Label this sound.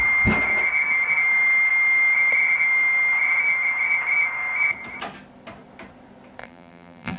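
radio static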